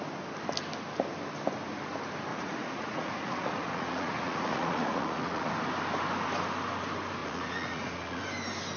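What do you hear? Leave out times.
Outdoor city street ambience.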